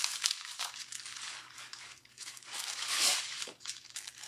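Packaging crinkling and rustling as it is handled during unboxing, with small clicks. It is loudest at the start, dies down, and swells again about three seconds in.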